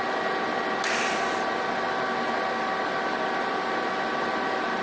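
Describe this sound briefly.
TIG welding arc on steel airframe tubing: a steady hiss with a few constant whining tones.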